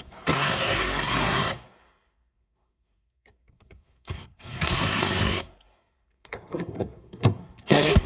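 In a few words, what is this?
power tool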